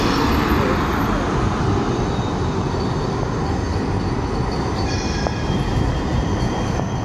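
Metro Sul do Tejo Siemens Combino Plus light-rail tram passing at street level: a steady rumble of wheels on rails. Faint high-pitched tones join in about five seconds in.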